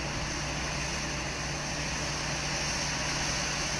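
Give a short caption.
Steady airport apron noise: a constant mechanical hum and hiss from machinery around the parked airliner.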